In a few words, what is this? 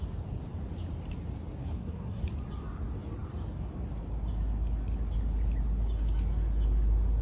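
outdoor ambience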